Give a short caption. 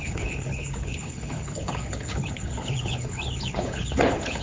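Baby macaque eating mashed food from a plastic bowl: faint wet smacking and small clicks.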